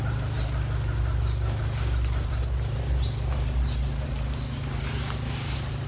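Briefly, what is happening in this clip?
A bird calling over a steady low rumble.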